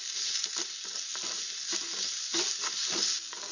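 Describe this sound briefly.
Food frying in a miniature aluminium wok over a tiny gas flame: a steady sizzle with the clicks and light scrapes of stirring.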